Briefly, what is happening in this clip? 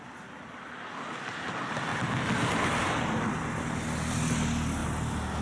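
Race-convoy cars and motorcycles passing close by one after another, about five passes, each swelling and fading.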